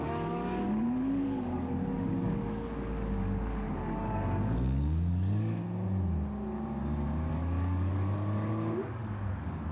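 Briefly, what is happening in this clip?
Supercar engines revving and accelerating away one after another, their notes rising in repeated sweeps as they pull through the gears, several cars often heard at once.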